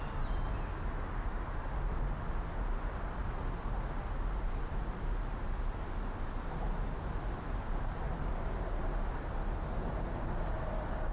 Directly under the bridge with lots of traffic, low frequency rumble from the maintenance chambers and gangways on the lower side of the bridge, audible expansion gaps, birds singing, wind in the trees, a jogger passing by
Binaural recording, Zoom F4 recorder, Soundman OKM II Klassik microphone with wind protection
Kiel, Germany, 24 May 2017, ~18:00